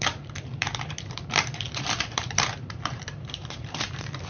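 Plastic wrapping of an L.O.L. Surprise ball crackling and tearing as it is peeled off in a strip, a run of irregular sharp crackles.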